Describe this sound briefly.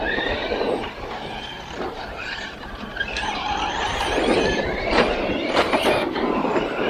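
Electric RC cars running on a dirt track: a motor whine that rises and falls, over tyre and dirt noise.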